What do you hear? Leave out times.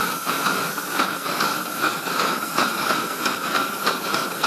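Live-steam 5-inch-gauge model locomotive.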